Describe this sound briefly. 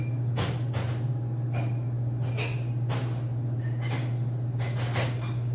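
Metal fish-bone tweezers making a series of short, sharp clicks and taps as pin bones are pulled from a raw sockeye salmon fillet, over a steady low hum.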